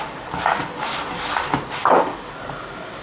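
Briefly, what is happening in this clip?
Irregular sharp knocks and taps, about a dozen, spread unevenly. They come as dental plaster powder is mixed by hand with glue and water in a red plastic bowl on a wooden table.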